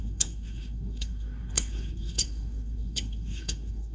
Sound effects > Objects / House appliances
FOODCook-Samsung Galaxy Smartphone, MCU Potato Peeler, Peel Potato Nicholas Judy TDC
A potato peeler peeling a potato.